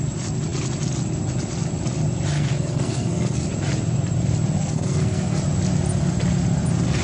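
A motor engine running steadily, slowly growing louder, with a thin steady high-pitched whine over it and a few faint taps.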